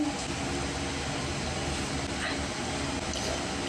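A short hummed vocal sound at the very start, then a quiet room with a couple of faint clicks as she eats a spoonful of stew.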